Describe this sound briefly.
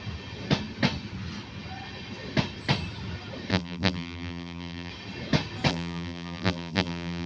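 LHB passenger coaches rolling past, their wheels clicking over rail joints in quick pairs and clusters over a steady rumble.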